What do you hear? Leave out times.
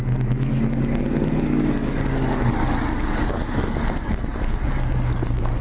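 Modified cars pulling away along a wet road, their engines revving up and easing off.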